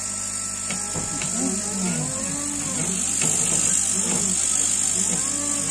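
CNC 3018 stepper motors whining in pitches that rise and fall as the laser head speeds up and slows down along a curved cut, starting about half a second in. Underneath runs a steady hum and high hiss from the air-assist pump and the laser head's cooling fan.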